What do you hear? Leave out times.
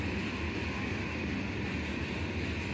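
Freight train's hopper and tank cars rolling past at steady speed: a continuous rumble of steel wheels on the rails, with a steady high-pitched wheel noise over it.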